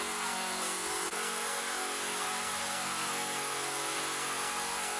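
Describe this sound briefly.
Wood being sanded.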